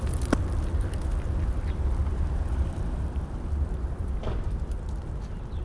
Kopli, Tallinn, Estonia - Balti Jaam
Dry leaves rustle at the tramway stop near Balti Jaam.